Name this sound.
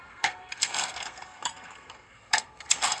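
clay trap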